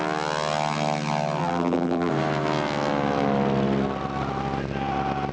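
Propeller aircraft engine droning loudly as the plane flies past, its pitch sliding down as it goes by.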